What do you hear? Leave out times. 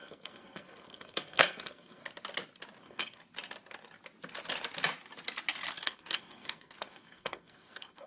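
Irregular plastic clicks and knocks as the parts and joints of a large Masterpiece Ultimate Bumblebee Transformers figure are handled and moved during transformation.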